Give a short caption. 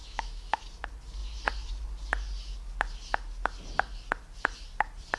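Close-miked ASMR mouth sounds.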